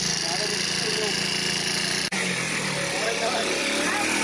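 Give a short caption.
A small moped scooter engine running as it is ridden, its pitch rising and falling several times as the throttle is opened and closed, with voices in the background.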